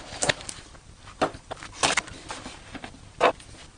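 Handling noises at a workbench: about half a dozen short clicks and taps as model-aircraft parts and tools are picked up and set down, the loudest about three and a half seconds in.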